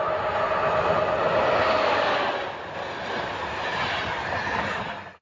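EP09 electric locomotive and its ÖBB passenger coaches passing close by at speed: a loud rush of wheels on rail, loudest a second or two in, that cuts off suddenly near the end.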